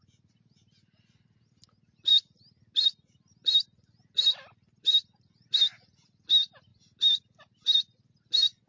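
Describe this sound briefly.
Grey francolin calling: a fast run of shrill notes.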